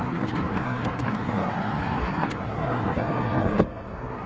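Steady outdoor traffic noise, with a few faint clicks and a single knock about three and a half seconds in.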